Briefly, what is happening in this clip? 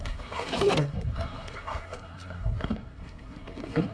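Water lapping against the plastic hull of a pedal kayak, with low wind rumble on the action camera's microphone and scattered small clicks and knocks.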